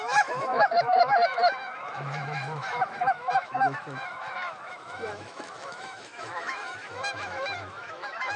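A flock of Canada geese honking overhead, many calls overlapping, loudest and thickest in the first two seconds.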